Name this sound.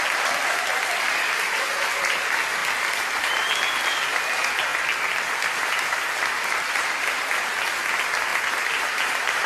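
applause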